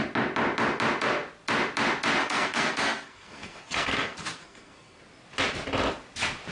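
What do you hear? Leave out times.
Rapid hammer-like strikes of a hand fastening tool fixing felt insulation to a timber wall, coming in quick runs of several blows with short pauses between.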